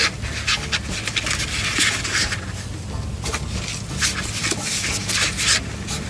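Kraft-paper stand-up pouches rustling and crinkling as gloved hands shuffle and hold them up: a run of short, irregular papery scrapes over a low steady hum.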